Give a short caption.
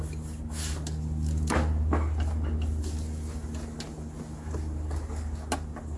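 Pliers and hands working at hoses and hose clamps in a car's engine bay: scattered clicks and handling noises.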